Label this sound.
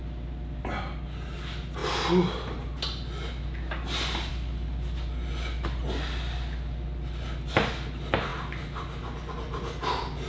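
breathing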